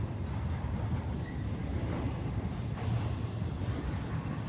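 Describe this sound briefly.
Freight cars of an intermodal train carrying highway trailers and containers rolling past: a steady low rumble with constant clicking and clatter of the wheels on the rails.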